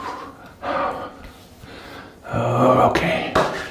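A man's audible breaths, then a short low vocal murmur, with one sharp click near the end.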